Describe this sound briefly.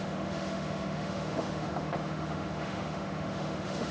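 A sailing yacht's inboard engine running with a steady hum, and a few light clicks and knocks as rope is handled and flaked in the cockpit.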